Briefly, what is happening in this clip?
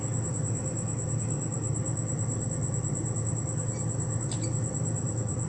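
Steady, high-pitched insect trill, like a cricket, over a low steady background hum.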